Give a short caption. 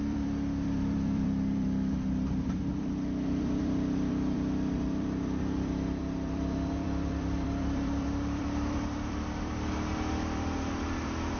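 Race-prepared Camaro's LT1 V8 running hard, heard from inside the cockpit. The engine note rises and falls several times with throttle and gearing as the car laps the track.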